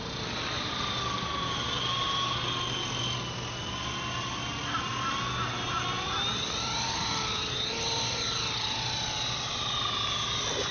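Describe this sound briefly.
E-flite Blade CP electric radio-controlled helicopter in flight: a high motor and rotor whine that rises and falls in pitch as it manoeuvres.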